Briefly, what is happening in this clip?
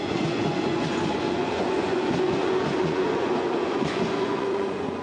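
A JR West 115 series electric train pulling away from a standstill.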